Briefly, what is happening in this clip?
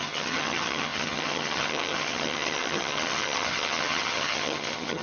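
Garden firework fountain hissing steadily as it sprays a column of sparks.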